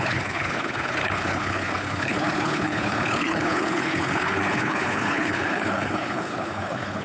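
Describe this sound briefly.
New Holland Dabung 85 tractor's diesel engine running steadily with a loud clatter.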